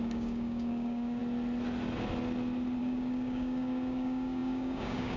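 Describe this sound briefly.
BMW 525i E34's M50B25TU 2.5-litre straight-six engine pulling the car along, heard from inside the cabin over steady road and tyre noise.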